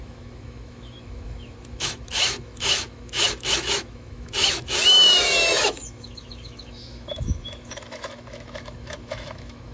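Kobalt cordless drill driving a wood screw into a weathered wooden picket: several short trigger bursts, then one sustained run of about a second with a slightly rising motor whine that cuts off suddenly. A few faint clicks follow.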